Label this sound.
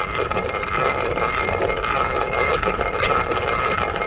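hand drill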